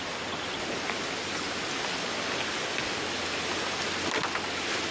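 Steady rush of fast-flowing white water on a river. A sharp knock sounds about three seconds in, and a louder double knock a little after four seconds.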